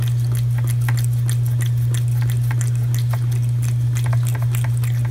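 Domestic cat chewing wet food chunks in gravy straight from the can: a run of small, irregular wet chewing clicks, several a second. A steady low hum runs underneath.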